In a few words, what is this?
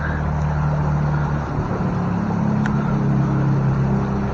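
engine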